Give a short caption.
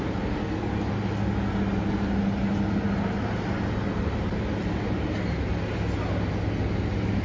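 Busy city street ambience: passers-by talking over a steady low hum of traffic.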